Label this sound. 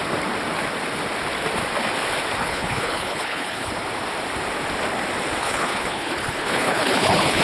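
ocean waves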